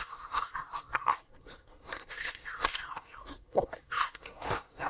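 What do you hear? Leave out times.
Close-miked biting and chewing of frosty ice cubes: a dense run of crisp crunches as the ice cracks and is ground between the teeth, going on without pause.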